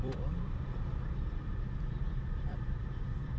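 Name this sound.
car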